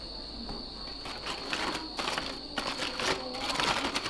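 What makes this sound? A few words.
aluminium foil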